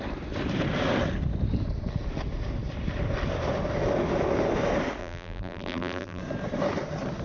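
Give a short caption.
Wind buffeting the microphone over the scrape and hiss of edges sliding across packed, groomed snow during a fast downhill run, swelling and easing with the turns.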